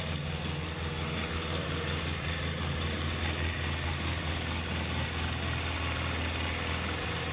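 Vehicle engine running steadily, a deep, even drone that holds the same pitch throughout.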